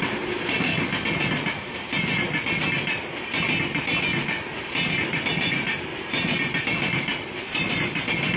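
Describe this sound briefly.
Passenger train of LHB coaches passing close by at speed: a loud, steady rolling roar with a rhythmic clatter of wheels over the rail joints.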